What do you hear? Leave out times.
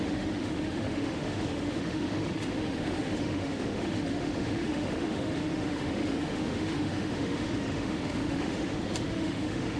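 Steady rumble inside the cabin of an Airbus A320 airliner on its descent to land, engine and airflow noise with a faint steady hum running through it.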